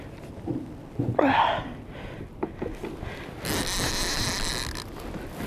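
Fishing reel drag buzzing for about a second and a half, about three and a half seconds in, as a heavy fish pulls line off against the bent rod. A short rasping sound, the loudest moment, comes about one and a half seconds in.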